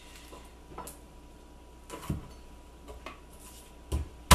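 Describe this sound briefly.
A kitchen knife knocking on a wooden cutting board in scattered, irregular strikes, some in quick pairs, as garlic cloves are cut up.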